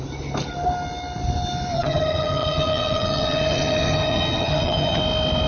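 Electric motor of a remote-operated power door whining steadily as the door lifts open. It follows a couple of clicks near the start, then drops slightly in pitch and gets louder about one and a half seconds in.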